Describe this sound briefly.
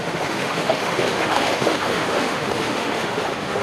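Floodwater rushing steadily over a submerged bridge deck, with splashing as someone wades through the current.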